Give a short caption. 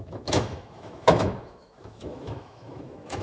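IKEA Maximera hidden drawer being set onto its runners and slid in and out of the cabinet.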